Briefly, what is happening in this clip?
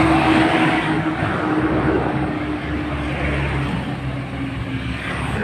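Heavy trucks' diesel engines and tyres as they pass close by one after another in slow highway traffic, each pass swelling and fading.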